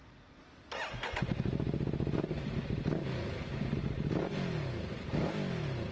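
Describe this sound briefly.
Ducati Hypermotard 821 engine breathing through an SC-Project 2-1 exhaust.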